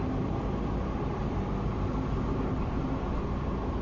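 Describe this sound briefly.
Inside a moving shuttle bus: a steady low engine and road rumble with a faint hum.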